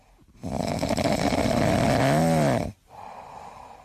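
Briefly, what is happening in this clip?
Sleeping cat snoring.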